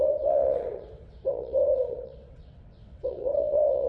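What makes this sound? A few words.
dove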